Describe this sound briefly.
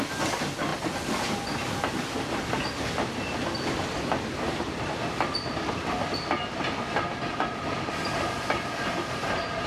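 Two Sri Lanka Railways steam locomotives, B1D 340 and B2B 213, working hard uphill as they pass, with rapid exhaust beats and hissing steam. The wagons follow, rolling by with clickety-clack over the rail joints.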